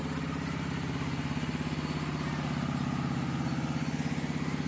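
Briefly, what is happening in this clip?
An engine running steadily at an even speed, with no revving.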